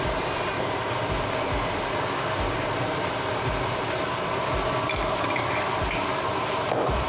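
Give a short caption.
Diced onion, chili, ginger and garlic frying in coconut oil in a non-stick frying pan, a steady sizzle.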